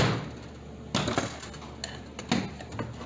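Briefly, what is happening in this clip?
Hand tools and steel parts clanking against a 4T40E automatic transmission's aluminium case and the workbench during teardown.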